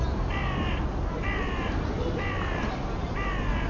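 A bird calling four times, evenly spaced about a second apart, each call about half a second long and falling slightly in pitch, over a steady low rumble.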